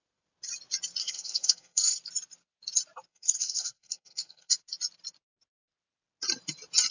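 Crinkling and rustling of a cardboard snack box and plastic-wrapped muffin pouches being handled, in two stretches of rapid crackle with a short pause about four and a half seconds in.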